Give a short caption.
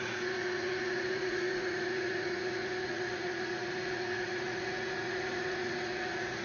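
Ridgid wet/dry shop vacuum running steadily with a constant whine, pulling suction through a DIY MDF vacuum hold-down table.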